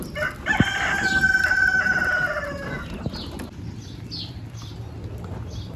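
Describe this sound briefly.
A rooster crowing.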